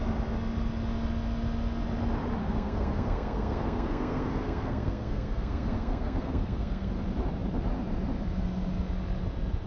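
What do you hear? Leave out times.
Honda CB650R's inline-four engine, restricted to 35 kW, heard from the rider's seat with heavy wind rush.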